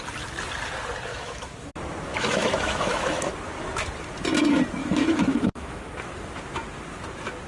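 Water poured into an aluminium pot, then water at a rolling boil in the pot, with loud metallic clatters about halfway through as the aluminium lid is put on.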